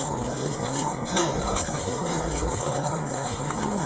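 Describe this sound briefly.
Steady low room hum with scattered light ticks and rattles from a wand cat toy as cats bat it about on a concrete floor.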